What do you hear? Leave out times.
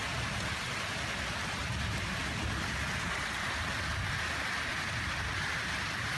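Steady thunderstorm rain, a constant even hiss, with an uneven low rumble underneath.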